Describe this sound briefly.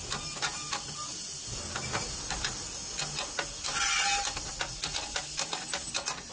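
Hand ratchet clicking in short, uneven strokes as it turns the nut on a truck's tie rod end ball stud, with a few louder metal knocks.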